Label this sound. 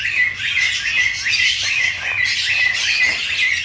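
chirping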